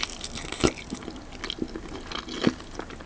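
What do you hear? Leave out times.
Close-miked biting and chewing of a sauced fried chicken drumstick's crispy coating.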